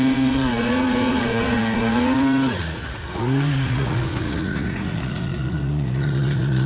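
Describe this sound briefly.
Polaris Pro RMK 800 snowmobile's two-stroke engine held at high revs.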